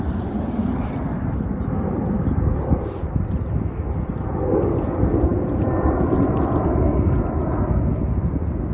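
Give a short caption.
Distant airplane passing overhead: a steady low rumble.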